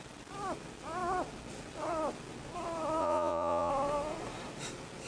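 Newborn Aussiedoodle puppies whimpering: three short squeaks that rise and fall, then one longer, slightly wavering whine. The crying is taken as the puppies wanting their mother.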